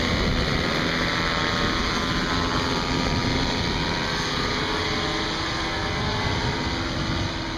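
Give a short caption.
Wind and surf on the microphone.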